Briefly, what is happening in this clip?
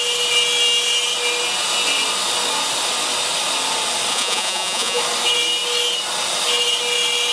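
CNC router spindle running at speed while a 1/4-inch end mill clears out a pocket in wood, with the rush of dust collection through the brush dust shoe. A steady high whine comes and goes in stretches as the bit moves through the cut.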